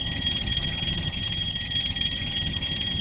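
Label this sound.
bell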